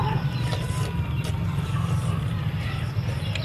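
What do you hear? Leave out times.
Chickens clucking in short downward-sliding calls over a low steady hum, while greens and noodles are slurped and chewed close by.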